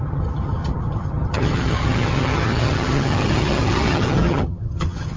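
A Honda Odyssey's 3.5-litre V6 idling, heard from inside the cabin as a steady low hum. From about one and a half seconds in, a steady hiss rises over it and breaks off abruptly near the five-second mark, then returns briefly.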